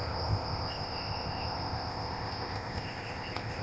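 An insect's steady, high-pitched trill, unbroken throughout, over a low rumble, with one sharp click near the end.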